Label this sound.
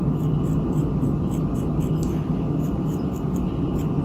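clay tool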